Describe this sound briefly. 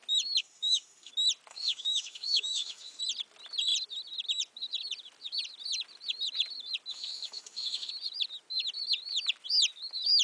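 A brood of baby chicks peeping without pause.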